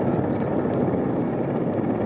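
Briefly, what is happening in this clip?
AH-64 Apache twin-turboshaft attack helicopter running in flight, a steady engine and rotor noise.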